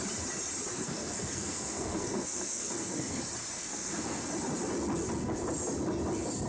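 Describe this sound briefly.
Open-top hopper cars of a unit freight train rolling past close by: a steady loud rumble with the clickety-clack of wheels over the rail, and a continuous high hiss.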